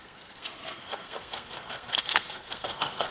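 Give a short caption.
A common black hawk bathing in a shallow puddle.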